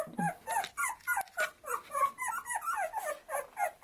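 Young boxer puppies whining: a steady stream of short, high-pitched cries that bend downward in pitch, about four a second.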